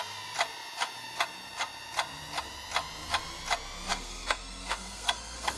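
Clock-like ticking, about two and a half ticks a second and perfectly even, over a sustained tone that sinks in pitch and then slowly rises, with low notes beneath: a suspense cue in the act's backing track played through the arena's sound system.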